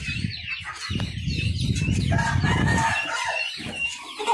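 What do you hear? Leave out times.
A flock of chickens.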